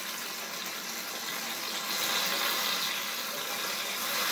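Blueberry pancakes sizzling in coconut oil in a stainless steel pan: a steady frying hiss that grows a little louder about two seconds in.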